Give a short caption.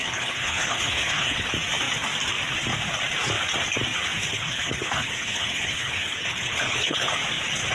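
Light rain falling on a pond's surface: a steady hiss with scattered drip ticks, and small splashes as a plastic bag of koi fry is moved about in the water.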